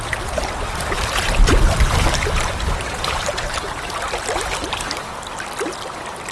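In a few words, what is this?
water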